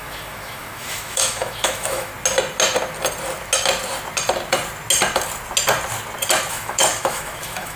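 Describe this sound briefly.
Small metal motorcycle engine parts clinking and clicking as they are handled.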